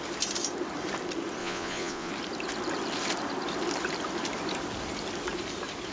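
Soft steady background hiss, like faintly trickling water, with a few light clicks.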